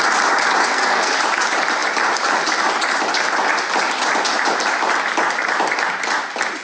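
Audience applauding steadily, tailing off right at the end.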